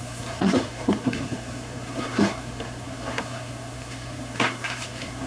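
Several knocks and clunks of a small table fan's base being handled and set down on a wooden tabletop; the loudest comes just under half a second in, with smaller ones after it. A steady low hum runs underneath.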